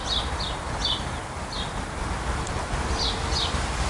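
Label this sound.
birds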